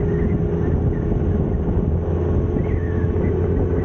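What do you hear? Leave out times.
Suzuki Katana motorcycle engine running at a steady cruising speed, its pitch holding level with no gear changes, under a steady rush of wind and road noise.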